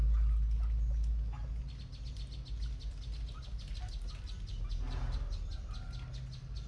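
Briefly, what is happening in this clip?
Domestic ducks dabbling their bills in shallow muddy water: a long run of rapid fine clicks, with bird chirps.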